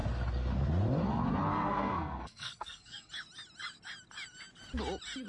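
Motorboat ploughing up onto a grassy bank: loud engine and hull noise with a pitch that rises and falls. About two and a half seconds in it cuts off abruptly to a rapid run of short, high-pitched squeaks.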